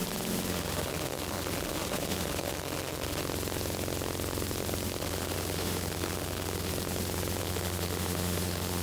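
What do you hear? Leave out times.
1960 Mooney M20A's four-cylinder piston engine and propeller running steadily, heard inside the cabin as an even, unbroken drone.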